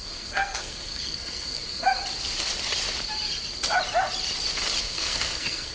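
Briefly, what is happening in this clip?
Insects in the pondside vegetation making a steady high buzz.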